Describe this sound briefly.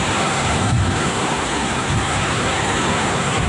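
Heavy typhoon rain pouring steadily on pavement and roofs, with strong wind.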